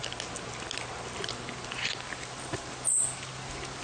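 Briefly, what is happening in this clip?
Cats crunching dry kibble.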